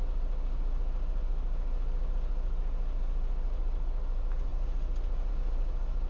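Semi-truck's diesel engine idling steadily, heard from inside the cab as a loud, deep rumble with a fast, even pulse.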